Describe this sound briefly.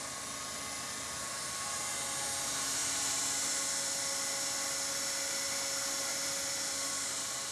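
Internal grinding attachment of a TOS BU28 cylindrical grinder running: its high-speed spindle and drive motor give a steady, high whine with a hum underneath.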